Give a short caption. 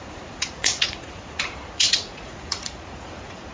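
Scattered sharp metallic clicks and clinks as hydraulic lifters are worked out of the lifter bores of a 4.8-litre LS V8 block and gathered together in a hand.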